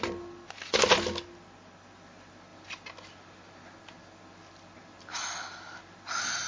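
Apple pieces dropped into a rice cooker's inner pot: two clunks with a short ring, about a second apart. Near the end come two brief rustling noises as the pork is handled into the pot with tongs.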